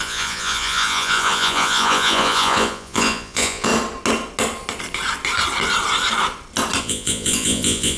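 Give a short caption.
Metal spoon stirring an egg-and-mayonnaise mixture in a ceramic bowl, scraping and clinking against the bowl's sides.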